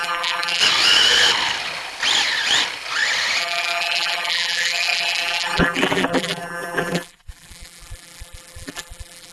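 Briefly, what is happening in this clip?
Brushless motor of a 1:24 micro RC car whining close to the microphone, its pitch rising and falling over and over as it speeds up and slows.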